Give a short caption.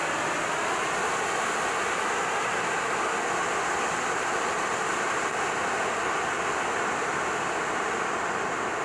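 Black Cat Titanium Fountain ground firework burning.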